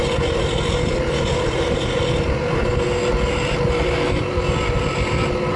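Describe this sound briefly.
Wood lathe running with a hand-held turning chisel cutting and scraping a spinning wooden vessel: a continuous scraping noise over a steady tone from the machine.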